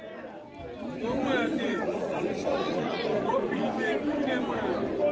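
A crowd of spectators talking and shouting over one another, many voices at once. Near the end a man's voice exclaims "oh".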